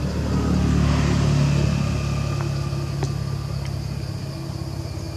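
A motor vehicle engine running nearby, loudest in the first two seconds and then easing off as if passing, over a steady high buzz of insects. A few faint sharp clicks come in the middle.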